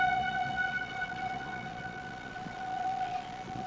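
Outdoor tornado warning siren sounding one long steady tone, its loudness slowly fading and swelling, over a low wind rumble.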